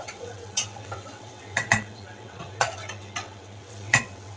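A spatula stirring thick curry masala in a non-stick kadai, knocking and scraping against the pan about seven times at uneven intervals. A steady low hum runs underneath.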